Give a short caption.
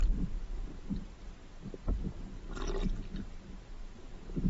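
Underwater noise picked up by a submerged camera.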